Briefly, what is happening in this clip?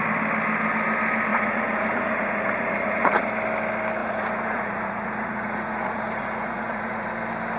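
An engine running steadily, its hum slowly fading, with faint soft footsteps in grass and a few sharp clicks.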